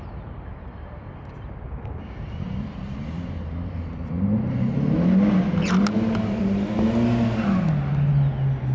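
Drift car's engine revving as the car slides through: the pitch climbs, swings up and down as the throttle is worked mid-drift, then drops to a lower steady note near the end, over a hiss of tyres on the loose surface. A couple of sharp clicks come about five and a half seconds in.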